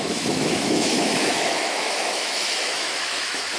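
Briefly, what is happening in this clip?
Steady rushing scrape of sliding downhill over packed snow, with wind noise on the microphone.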